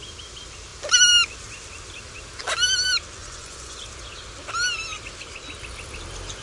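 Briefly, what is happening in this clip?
A flying fox (large fruit bat) caught on a barbed-wire fence screeching in distress while being handled.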